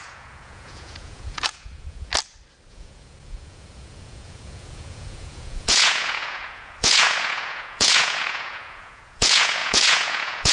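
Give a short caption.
Ruger 10/22 semi-automatic .22 rimfire rifle fired rapidly, about twenty sharp cracks, each trailing off.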